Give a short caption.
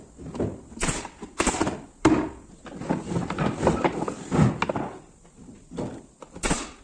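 Brad nailer firing nails into pallet-wood boards in sharp single shots, irregularly spaced, amid the knocking and scraping of the wooden pieces being handled and set down on the bench.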